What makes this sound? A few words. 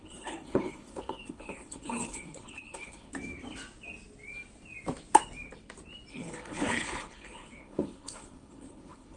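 pouring water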